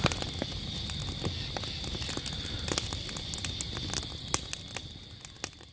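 Split-log campfire crackling and popping, with many sharp snaps over a low rumble of flame and a steady high trill of insects underneath. It fades out near the end.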